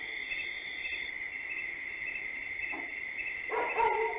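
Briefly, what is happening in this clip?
Dog barking.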